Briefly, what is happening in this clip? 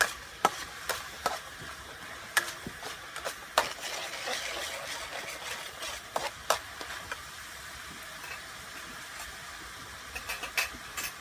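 Steady hiss of sauce sizzling in a steel wok over a portable gas stove, with a metal utensil clinking and scraping against the wok as the sauce is stirred.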